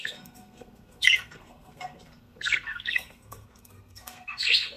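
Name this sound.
budgerigar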